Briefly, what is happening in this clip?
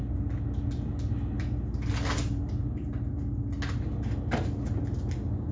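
Tattoo machine running with a steady low buzz, with scattered clicks and knocks from tools and supplies being handled.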